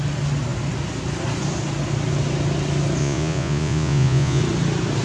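Steady low hum of a motor engine running, over a background of noise, growing slightly louder about three and a half seconds in.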